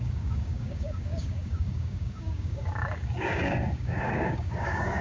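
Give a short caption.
White rhinoceros calling.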